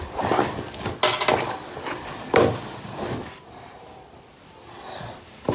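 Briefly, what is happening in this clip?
Cloth rustling with scattered knocks and thumps as a pile of hats and hoodies is handled in an empty bathtub.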